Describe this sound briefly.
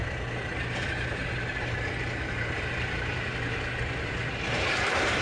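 Battery-powered Trackmaster toy railway.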